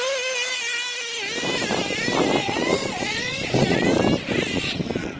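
HPI Savage nitro RC truck's small two-stroke glow engine running at high revs with a high-pitched whine. It holds a steady pitch for about two seconds, then revs up and down as the truck is driven over the dirt, and grows fainter near the end.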